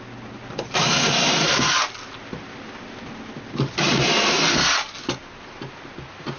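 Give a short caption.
Cordless drill driving screws in several short bursts with pauses between them.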